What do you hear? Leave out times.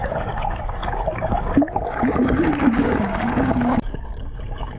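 Muffled water noise from a camera held underwater, with a deep rumble.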